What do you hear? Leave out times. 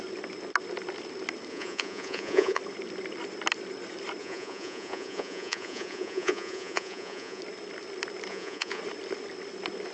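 Outdoor ambience in a small fishing boat in the rain: a steady hum under an even watery hiss, with scattered sharp ticks like raindrops striking the boat.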